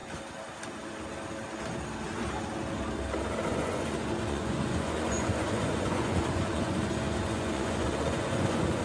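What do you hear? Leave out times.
Metal lathe turning a steel truck wheel stud, the cutting tool shearing off chips: a dense, steady cutting noise over a held hum.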